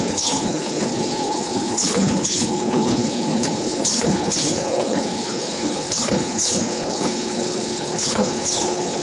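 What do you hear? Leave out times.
YX400 wire-cut cookie depositing machine running as it lays out dough pieces.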